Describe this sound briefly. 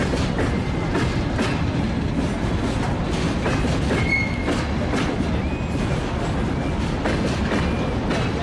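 Train wagons rolling past at low speed, the wheels clattering over rail joints in a steady run of clicks, with several short high wheel squeals scattered throughout.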